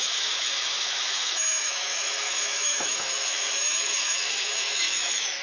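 Festool TS 55 plunge-cut track saw spinning up with a rising whine, cutting through an 18 mm panel along its guide rail for about five seconds, then winding down with a falling whine near the end. A dust extractor hisses steadily underneath and keeps running as the saw winds down.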